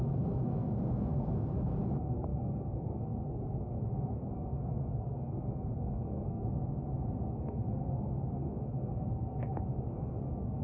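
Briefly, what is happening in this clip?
Steady low road noise heard from inside a car's cabin while driving on the highway: tyre rumble and engine hum.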